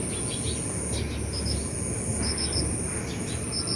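Steady high-pitched insect trill, like a cricket's, running under brief high chirps that come in twos and threes.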